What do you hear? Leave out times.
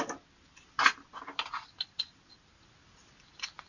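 Scattered light clicks and knocks of hard 3D-printed plastic parts being handled and fitted together, as a printed differential is seated into its printed housing.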